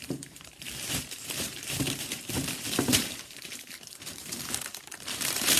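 Clear cellophane wrapping on a gift basket crinkling and crackling as it is pulled open and handled, in irregular bursts that are loudest about two and a half seconds in and near the end.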